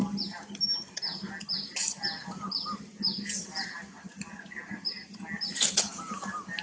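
A bird calling faintly in the background: short falling chirps repeated about twice a second, with one sharp click about five and a half seconds in.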